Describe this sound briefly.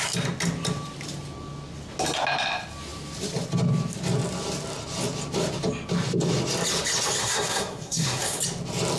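Hand blade scraping and cutting through foam core and fiberglass, a run of irregular scrapes, rubs and small knocks as the foam is dug out of a notch.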